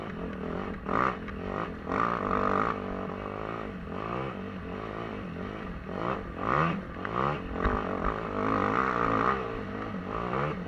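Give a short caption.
Suzuki RM-Z250 dirt bike's single-cylinder four-stroke engine running under riding load, its pitch rising and falling as the throttle opens and closes.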